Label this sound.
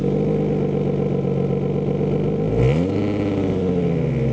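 car exhaust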